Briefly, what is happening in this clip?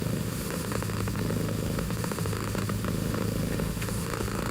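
Domestic cat purring close to the microphone.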